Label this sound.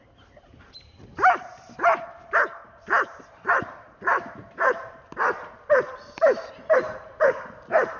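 dog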